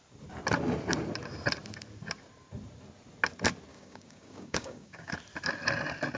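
Handling noises from a large blue Fortlev plastic water tank being gripped and shifted: scattered knocks and scrapes, a few sharp knocks midway, and a rustling scrape near the end.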